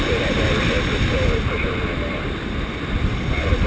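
Wind rushing over the microphone of a paraglider's harness-mounted camera in flight: a steady, gusty buffeting that is strongest in the low end.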